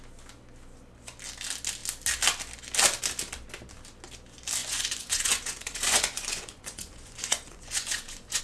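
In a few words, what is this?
foil wrapper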